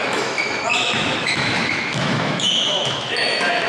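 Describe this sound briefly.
Basketball dribbled on a hardwood gym floor during play, with sneakers squeaking and indistinct shouts from players, all echoing in a large hall.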